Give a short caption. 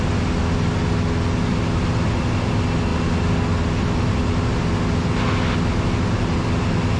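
Single-engine light airplane's piston engine and propeller droning steadily in cruise, heard inside the cabin.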